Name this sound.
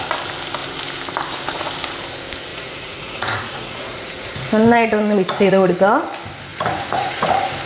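frying onion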